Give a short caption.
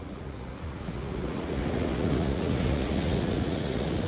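Ocean surf breaking and washing against jetty rocks, with wind buffeting the microphone.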